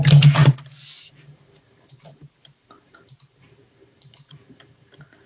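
A few faint, scattered computer mouse clicks against near silence.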